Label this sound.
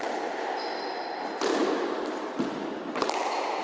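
squash ball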